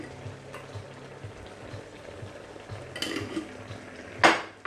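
Risotto simmering with a steady low sizzle in a wide steel pan. A few light knocks come a little past three seconds in, and a single sharp knock, the loudest sound, at about four and a half seconds.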